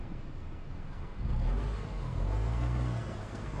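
Small kei car driving slowly up a narrow lane a few metres ahead, its engine running at low speed and pulling away. The engine sound swells about halfway through.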